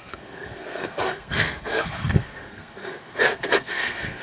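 A woman breathing hard in short, faint puffs while doing burpees, with a couple of soft low thumps.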